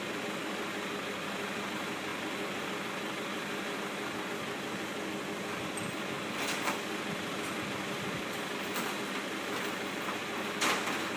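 John Deere farm tractor's engine idling steadily, with two sharp knocks about six and ten seconds in.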